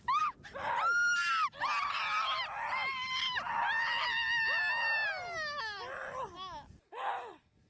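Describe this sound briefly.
Wind buffeting the microphone.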